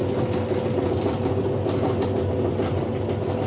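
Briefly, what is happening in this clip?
A plate knocks down on a wooden table.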